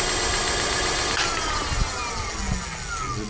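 Electric-bike conversion motor whining as it spins the chain drive under no load, with a sharp click about a second in. The whine then falls steadily in pitch as the motor winds down.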